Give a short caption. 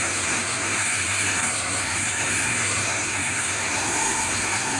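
Handheld vacuum cleaner running steadily as its hose nozzle is drawn through a cat's fur to groom it. It makes a continuous whine whose higher tones waver up and down.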